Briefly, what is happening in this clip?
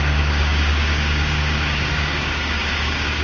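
Twin Pratt & Whitney PW123AF turboprops of a Canadair CL-415 heard inside the cockpit: a steady low propeller drone under a constant hiss.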